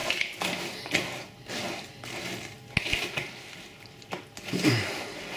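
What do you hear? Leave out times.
A spatula stirring and folding broken biscuits and nuts through melted chocolate in a glass bowl: irregular scraping and rubbing, with a few sharp clicks.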